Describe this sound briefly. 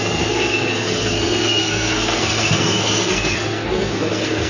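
Small electric motors and gearboxes of radio-controlled scale model trucks and an excavator whirring.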